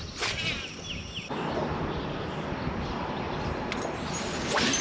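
Open-air lakeside ambience with a few short bird chirps early on and a steady noise, broken near the end by one brief sharp sound, the loudest thing heard.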